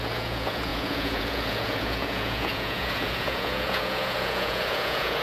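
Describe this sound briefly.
Passenger train cars rolling past close by, their steel wheels clicking over the rail joints in a steady clickety-clack.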